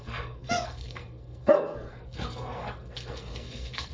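Siberian husky giving short, playful barks and yips, about four in all, the loudest a little under two seconds in.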